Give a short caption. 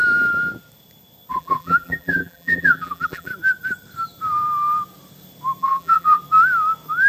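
A person whistling a slow tune, the notes sliding up and down between held tones.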